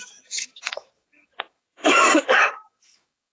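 A person coughing twice in quick succession, after a few faint clicks.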